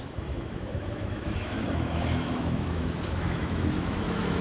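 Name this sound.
vehicle engine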